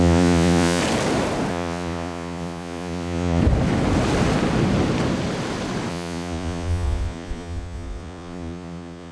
Jobourg, France - Plage Cobourg
Waves with soft stones, Zoom H6